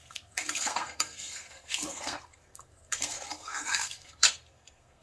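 Flat steel spatula stirring and scraping around a metal kadai of thin tamarind sauce, in four or so separate strokes, with a sharp clink of metal on metal near the end.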